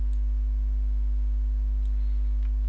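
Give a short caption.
Steady low electrical hum, with a few scattered clicks of a computer keyboard and mouse.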